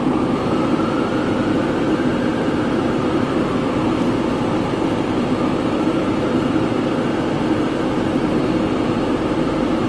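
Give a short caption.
An emergency-vehicle siren wailing.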